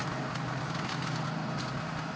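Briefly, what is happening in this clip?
Small gasoline engine running steadily under load while tall grass and brush are cut, with frequent crackling and snapping of stalks and sticks.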